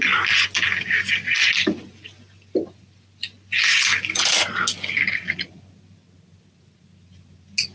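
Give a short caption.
Clatter and rustle of art supplies being handled on a table, including a clear acrylic stamp block with a rubber stamp mounted on it.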